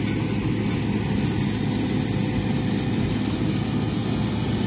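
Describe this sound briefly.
Hitachi hydraulic excavator's diesel engine running steadily under digging load, with a few sharp knocks.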